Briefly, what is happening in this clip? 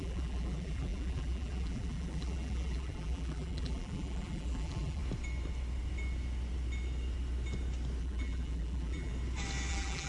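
Model train rolling along its track, picked up close by a camera riding on it: a steady low rumble of wheels and motor.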